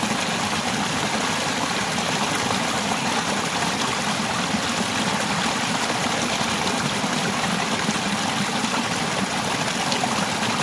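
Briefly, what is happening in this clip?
Small rocky mountain stream splashing and gurgling as it cascades over boulders in a short waterfall, a steady rushing of water.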